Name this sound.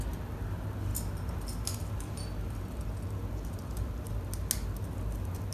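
split rings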